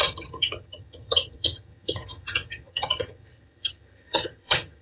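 Computer keyboard typing: a quick run of key clicks for about three seconds, then a few single keystrokes near the end.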